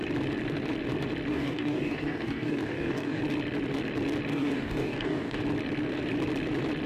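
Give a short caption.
Steady, unbroken rush of wind and road noise from a bicycle riding uphill, picked up by a bike-mounted camera's microphone.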